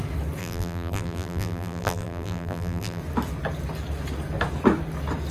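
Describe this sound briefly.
Eating sounds: wet chewing and small mouth clicks.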